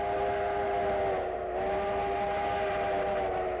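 Steam locomotive chime whistle blowing one long blast: a chord of several tones held steady, sagging slightly in pitch partway through.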